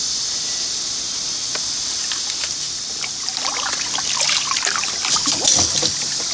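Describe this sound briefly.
Steady high-pitched chorus of insects.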